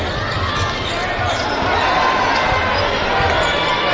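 Game sound from an indoor college basketball arena: the basketball bouncing on the hardwood court over a steady background of crowd noise.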